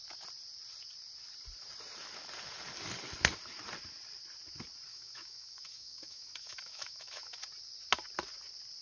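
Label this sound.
footsteps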